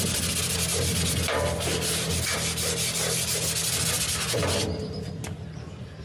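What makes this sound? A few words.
paintbrush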